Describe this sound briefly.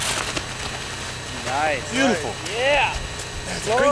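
Short rising-and-falling shouted calls from several people.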